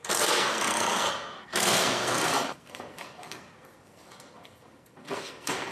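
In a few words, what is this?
impact wrench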